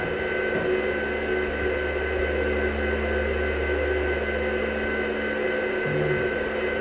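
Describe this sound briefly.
Steady electrical hum and whine of a switched-on arc welding machine and its cooling fan, with no arc burning.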